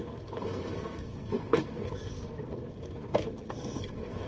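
Water slapping and trickling against a small boat's hull as it slow-trolls on a calm sea, with a sharp slap every second and a half or so over a steady hum.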